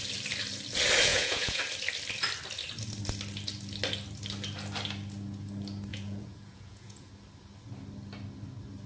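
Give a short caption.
Whole spices (cardamom, cloves, cinnamon sticks, bay leaves) sizzling in hot mustard oil in an aluminium pressure cooker.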